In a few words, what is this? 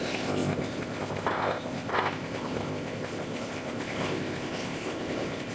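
train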